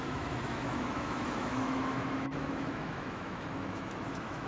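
Road traffic noise: a steady rumble of vehicles, with an engine hum strongest around two seconds in.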